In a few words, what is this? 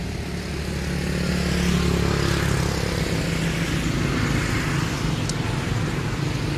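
motor vehicle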